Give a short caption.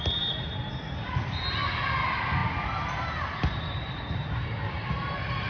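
Gym noise from an indoor ball game: a few sharp thuds of the ball being hit or bounced against steady hall noise, with players and spectators shouting and calling out.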